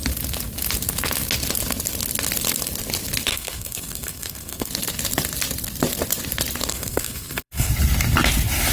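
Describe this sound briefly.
Dry grass and brush burning, crackling and popping with many sharp snaps.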